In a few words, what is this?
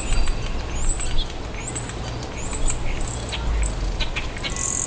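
songbird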